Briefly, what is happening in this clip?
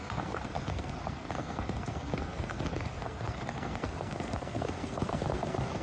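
Steady rain falling.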